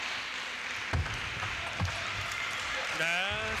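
Table tennis ball hits during a short rally: two sharp clicks about a second apart over a steady hall hubbub, then a man's excited voice near the end as the point is won.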